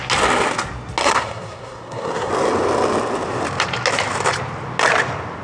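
Skateboard wheels rolling on asphalt, broken by several sharp clacks of the board popping and landing during flatground tricks. The rolling fades out near the end.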